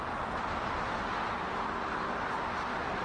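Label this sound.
jet engine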